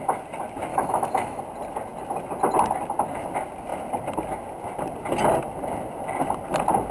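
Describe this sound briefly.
Small steam locomotive on the move, heard from its footplate: a steady running rumble with clanks and knocks at uneven intervals from the wheels and motion.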